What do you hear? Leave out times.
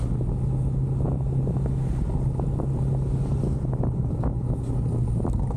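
Motorcycle engine running at a steady cruising speed, a constant low hum, with wind noise on the microphone.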